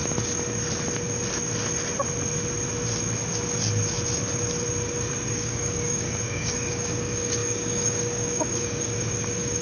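Barred Plymouth Rock hens foraging, giving two soft clucks, one about two seconds in and one near the end, over a steady high-pitched chorus of insects.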